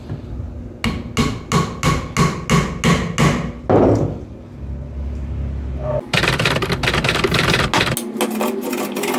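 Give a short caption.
Hammer tapping a tapered tool into the peg hole of a mortise-and-tenon joint.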